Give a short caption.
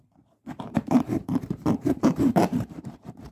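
Taped cardboard box being cut open, in three bouts of rapid, crunchy cutting and tearing strokes with quieter scraping in between.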